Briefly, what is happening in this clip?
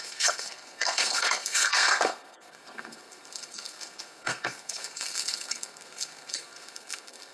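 A trading card pack's wrapper being torn open and crinkled.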